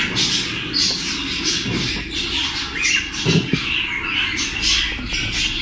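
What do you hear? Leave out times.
Cockatiel nestling giving rapid, repeated raspy calls, the hissing food-begging calls of a young chick in the nest.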